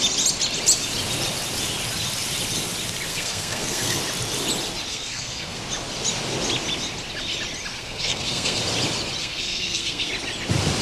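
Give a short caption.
Birds chirping and singing over a steady outdoor background hiss.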